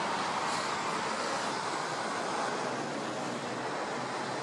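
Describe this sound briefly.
Steady noise of busy multi-lane highway traffic passing: tyres and engines, with a few faint high whines rising and falling.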